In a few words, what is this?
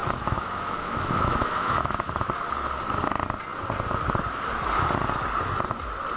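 wind and surf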